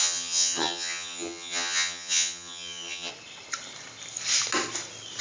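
A spoon stirring chunks of Hausa potato and onion through a watery broth in a steel pan, giving a series of irregular short scrapes and sloshes with the odd brief squeak.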